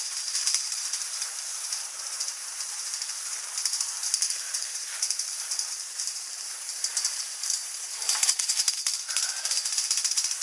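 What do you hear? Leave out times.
Skis sliding and scraping over snow in a drag-lift track while being towed uphill: a steady high hiss with a dense crackle and a few louder swells.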